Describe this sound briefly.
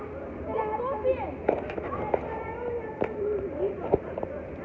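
Children's voices chattering and calling out during a soccer game, with several sharp thuds of the ball being kicked.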